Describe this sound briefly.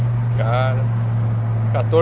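Turbocharged car engine heard from inside the cabin while driving.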